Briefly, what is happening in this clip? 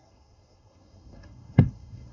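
Crickets chirring steadily, with a few knocks and clunks over a low rumble.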